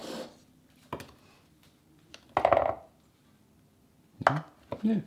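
Scattered clinks and knocks of a scoop against a metal muffin tin and a steel mixing bowl as cauliflower-cheese mixture is portioned into the cups and pressed down, a few separate sounds with quiet gaps between them.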